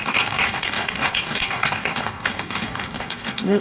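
A small group clapping: scattered, separate claps rather than a dense roar, thinning out and stopping after about three seconds.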